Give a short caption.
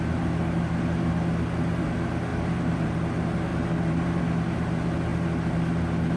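1991 Eastern Electric 20-inch box fan, a rebadged Lasko 3723 with a three-speed Marco motor, running: a steady motor hum over rushing air.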